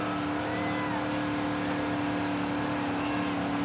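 Chevrolet pickup's engine running hard at a steady pitch under full load as it drags a weight-transfer pull sled, the truck slowing as the sled's weight builds.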